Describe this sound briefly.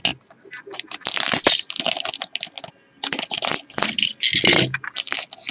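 Foil wrapper of a Rookies & Stars trading-card pack being slit, torn open and crinkled, with the stack of cards handled and slid against each other: an irregular run of short crinkles and clicks.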